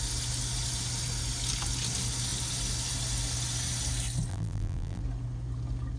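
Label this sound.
kitchen faucet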